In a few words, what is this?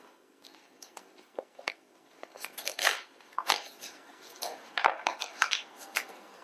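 envelope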